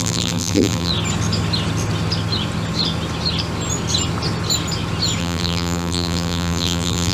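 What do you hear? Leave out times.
Ruby-throated hummingbirds chipping and chattering.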